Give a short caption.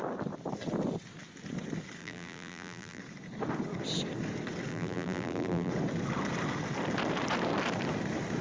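Wind rushing over the microphone of a camera carried by a moving skier, mixed with skis scraping over snow.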